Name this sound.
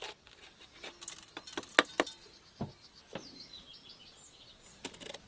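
pepper coring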